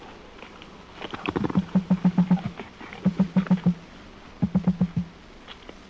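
Emu giving low, rapid pulsed drumming grunts in three short bouts of about seven or eight pulses each, a second or so apart.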